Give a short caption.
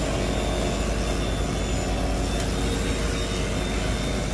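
Steady mechanical whir with a rasping hiss as gyro meat is shaved off a vertical rotisserie spit, over the food-truck kitchen's running machinery.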